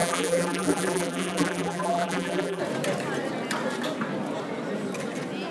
lyon - biennale d'art contemporain, soiree des artistes
Lyon, France